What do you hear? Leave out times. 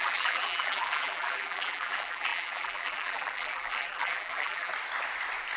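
Audience applauding: many hands clapping, slowly dying away.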